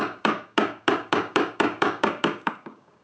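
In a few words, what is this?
hand saw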